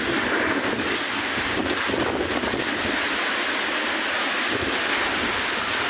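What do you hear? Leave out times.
Storm of heavy rain and wind: a loud, steady rush of noise.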